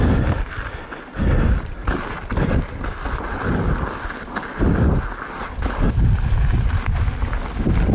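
Mountain bike descending a rough dirt trail at speed: wind buffeting the microphone in gusts, tyres hissing over the dirt, and the bike knocking and rattling over bumps.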